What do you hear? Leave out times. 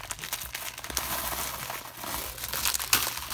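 Thin plastic bag crinkling and rustling as it is handled, with many irregular crackles.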